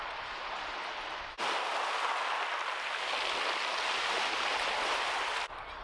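Small waves washing onto a shingle beach at the water's edge, a steady rushing hiss that cuts in sharply about one and a half seconds in and stops abruptly about a second before the end. Before and after it, a quieter outdoor background with a low wind rumble.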